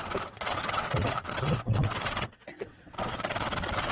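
Carrot being grated on a metal box grater: repeated rasping strokes against the steel teeth, with a short pause a little before three seconds in.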